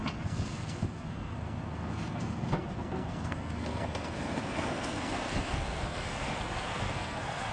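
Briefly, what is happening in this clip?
High-reach demolition excavator's diesel engine running under load while a section of a concrete building collapses.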